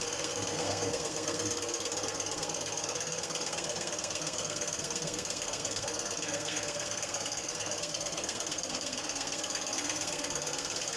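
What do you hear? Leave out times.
Steady machine noise: a continuous hum with a hiss over it, unchanging in level.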